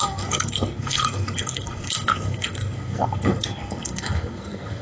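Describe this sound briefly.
Close-miked eating sounds: wet chewing of mouthfuls of basmati rice with chicken liver curry, with fingers squishing and mixing rice and curry on a steel plate, and many small, sharp clicking sounds.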